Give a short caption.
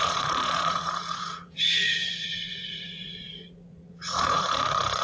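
Heavy, hissing breaths close to a microphone.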